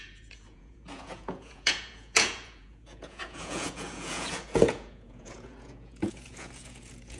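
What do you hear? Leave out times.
Unboxing handling noise.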